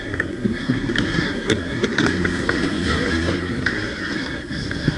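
Inline skate wheels rolling on the rink surface, with sharp clacks of hockey sticks striking the ball or puck and each other, several in quick succession about two seconds in.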